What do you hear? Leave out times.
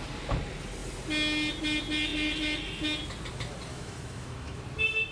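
Street traffic with vehicle horns honking over a steady traffic rumble.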